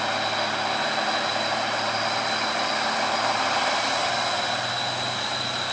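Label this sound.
truck engine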